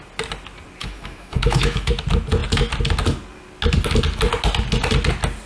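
Computer keyboard typing: a few scattered key clicks, then two quick runs of keystrokes, each about two seconds long, with a short pause between them.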